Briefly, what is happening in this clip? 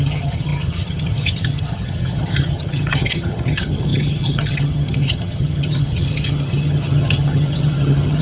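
Several cats chewing and crunching stick-shaped crackers, with irregular crisp crunches over a low steady hum.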